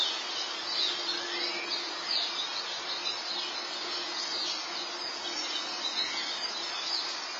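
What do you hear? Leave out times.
Small birds chirping: short sweeping chirps scattered irregularly over a steady hiss, picked up by an outdoor security camera's microphone.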